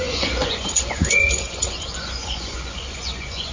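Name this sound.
pigeon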